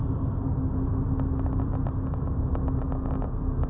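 Diesel locomotives of a freight train passing over a grade crossing: a steady low drone from the engines with irregular clicking as the wheels run over the rails, heard from inside a stopped car.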